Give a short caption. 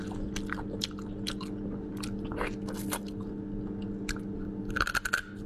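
Close-up eating of snails in chilli sauce: many sharp clicks as the shells are cracked by hand.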